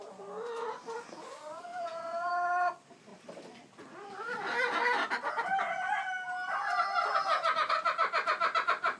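Chickens calling: a drawn-out call of about two and a half seconds that cuts off sharply, then after a short pause a longer call that breaks into rapid, evenly pulsed clucking near the end.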